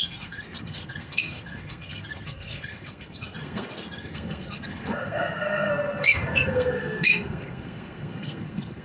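Aviary birds calling: a burst of shrill, piercing chirps at the start, another just under one and a half seconds in, and two more in the second half. A softer, drawn-out falling call sounds in the middle, over faint ticking of beaks pecking at seed and leaves.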